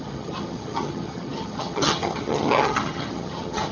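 Light, scattered clicks and taps of small parts of a saw blade sharpener being handled and fitted.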